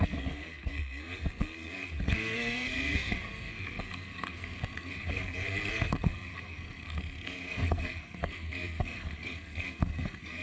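KTM 300 two-stroke dirt bike engine heard from the rider's seat, its pitch rising and falling quickly as the throttle is worked over rough trail, with frequent knocks and clatter from the bike bouncing over the ground.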